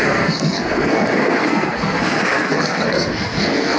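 Steady rushing of a flowing river over its bed, an even hiss of water with no distinct strikes.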